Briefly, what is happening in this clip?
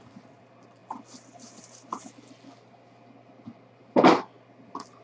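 Cardboard trading-card boxes and their plastic wrapping being handled.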